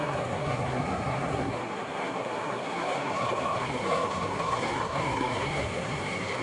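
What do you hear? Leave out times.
A passenger train running along the track, heard from its open-air viewing carriage: a steady, loud rush of wheel, rail and wind noise with a low rumble that comes and goes.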